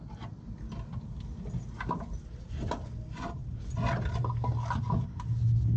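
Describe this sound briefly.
Light metal clinks and knocks as a replacement starter is handled and worked up into position under the engine.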